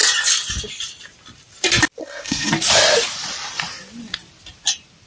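Grass rustling and soil scraping as a hand pushes through weeds and digs into a crab burrow, with a sharp double click about one and a half seconds in, the loudest moment, and another short click near the end.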